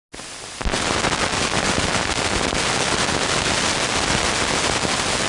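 Surface noise of an old film print's soundtrack: steady hiss with scattered crackles and pops, beginning with a sharp loud click about half a second in.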